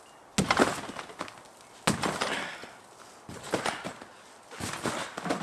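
Person bouncing on a JumpSport AlleyOop rectangular trampoline: four landings on the mat roughly a second and a half apart, each a sudden thump that dies away over about a second.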